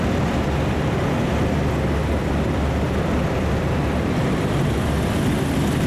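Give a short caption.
A steady low engine drone under loud, rushing noise.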